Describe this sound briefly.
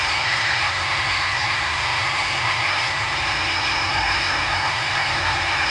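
A Carsun cordless tyre inflator runs steadily, pumping up a bicycle tyre, with a constant motor-driven drone that holds the same level throughout.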